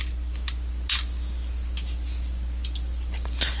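A few scattered clicks from a computer keyboard and mouse, one sharper click about a second in, over a low steady hum.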